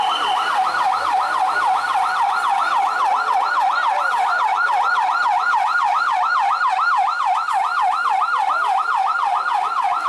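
Fire engine's siren sounding a fast yelp, rising and falling about four times a second.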